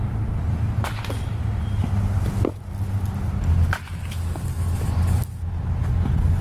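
Pitched baseballs smacking into a catcher's leather mitt: several sharp pops, the loudest a little over a third of the way in, over a low steady rumble.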